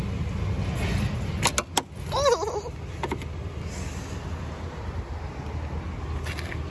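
Chevy C5500 bus engine idling, a steady low rumble. A couple of sharp clicks come about one and a half seconds in as the rubber hood latch is unhooked.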